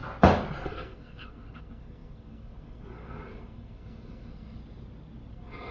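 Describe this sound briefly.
Heavy Starrett precision level set down and handled on a steel magnetic chuck.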